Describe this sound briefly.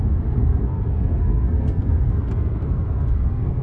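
Car on the move: a steady low rumble of road and engine noise.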